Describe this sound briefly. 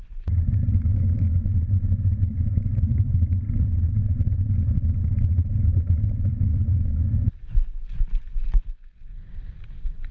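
Mountain bike riding fast down a dirt singletrack: rattle, clicks and tyre noise over the trail.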